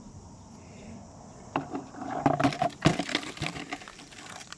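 Beach stones and shells knocking and crunching in an irregular run of sharp clatters, starting a little under two seconds in and loudest about three seconds in.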